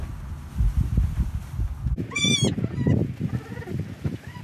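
Newborn goat kid bleating: one loud, high-pitched, wavering bleat about two seconds in, followed by a few fainter, lower bleats. Before the first bleat there is rustling of straw being pulled from a bale.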